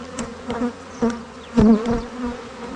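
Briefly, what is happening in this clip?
Honeybee colony humming steadily in an open hive.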